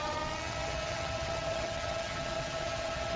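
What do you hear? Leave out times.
Brushless electric motor and propeller of a small flying wing running at cruise, heard from on board as a steady whine over wind hiss.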